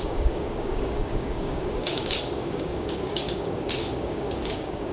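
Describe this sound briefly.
Plastic Pyraminx puzzle being twisted by hand: irregular clicks of its layers snapping round.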